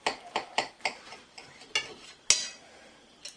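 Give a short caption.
Steel knife and fork clinking and scraping against a ceramic plate while cutting through a bacon-wrapped potato and cheese pie, in sharp irregular clicks.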